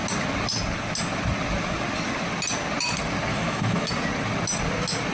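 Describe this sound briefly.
Steel spoon clinking against a glass bowl while stirring a salad: about ten sharp, irregularly spaced clinks with a short ring, over a steady hiss.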